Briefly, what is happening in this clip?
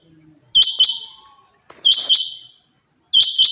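Caged rain quail calling.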